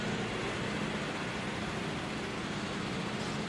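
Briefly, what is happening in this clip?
City street traffic: a steady roar of vehicle engines and road noise, with a low engine hum running under it.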